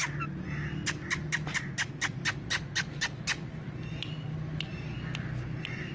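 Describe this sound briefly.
Indian ringneck parakeet calling in quick runs of short, sharp squawks.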